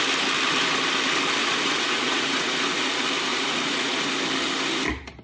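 Countertop food processor motor running steadily, its blade chopping basil, Parmesan, pine nuts and garlic into a thick pesto; the motor cuts off about four and a half seconds in, and a short click follows.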